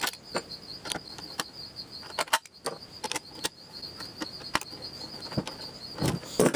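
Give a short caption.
Irregular metallic clicks, clinks and knocks of a socket wrench and loose bolts as the head and shroud bolts are taken out of a 1970s Clinton small air-cooled engine.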